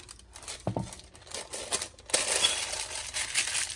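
Wax paper crinkling as it is pressed and folded into a glass baking dish, with a couple of light knocks against the glass near the start.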